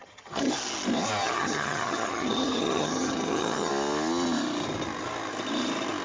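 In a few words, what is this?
dirt bike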